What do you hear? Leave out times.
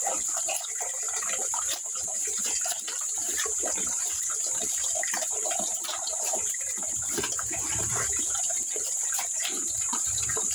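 Water running from an open garden tap and splashing into a bucket, with a trowel scraping and knocking against a metal bucket of wet cement mortar.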